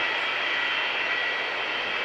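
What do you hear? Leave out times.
Boeing 737 twin jet engines running.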